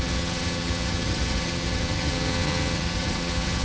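Steady electrical mains hum with hiss from a plugged-in electric bass rig idling, with no notes played.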